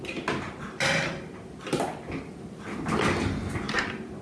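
Objects handled on a table: a sharp tap about a second in, then a few softer rustles and knocks as a sheet of water-slide nail decals is picked up.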